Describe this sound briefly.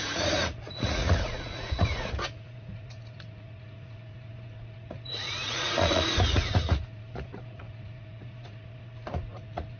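Power drill driving screws into the plastic parts of a Bissell vacuum during assembly, run in about six short bursts.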